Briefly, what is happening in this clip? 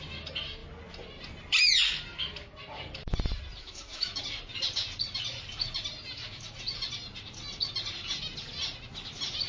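Caged birds calling.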